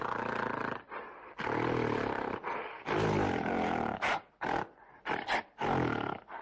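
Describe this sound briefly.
Gorilla roaring.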